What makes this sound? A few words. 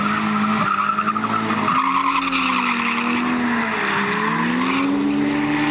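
drifting car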